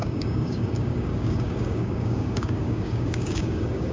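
Steady low hum and hiss of refrigerated display cases, with a few faint crinkles of a plastic-wrapped sandwich pack being picked up. The sound cuts off abruptly near the end.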